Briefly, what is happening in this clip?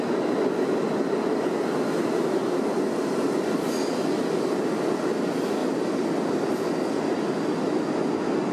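R46 A express train running through the station on the express track without stopping.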